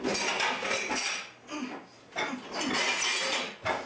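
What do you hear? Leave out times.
Push-ups against a kitchen counter.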